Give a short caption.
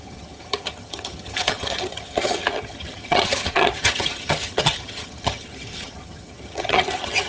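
Plastic cling wrap crinkling and crackling in irregular rustles as it is pulled from the roll and pressed over a mixing bowl.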